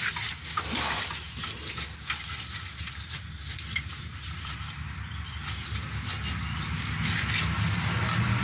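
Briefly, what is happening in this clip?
Scattered small clicks, taps and rustling of gloved hands working under a car, unclipping and moving a wiring harness.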